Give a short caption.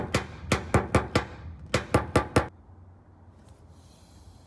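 A rapid run of about twenty sharp taps on the car's body panel, in short quick groups, typical of a tap-down tool and hammer knocking down high spots in paintless dent repair.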